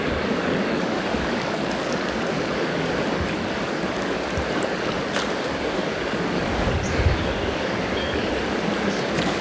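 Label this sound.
river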